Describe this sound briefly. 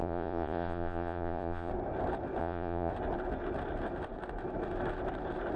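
Steady rushing wind and road noise while riding a bicycle along a road.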